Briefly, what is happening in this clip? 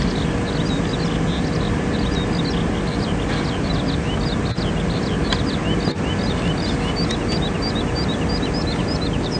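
Outdoor ambience: a steady low rumble with many small birds chirping throughout.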